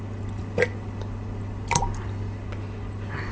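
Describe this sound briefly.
Water dripping.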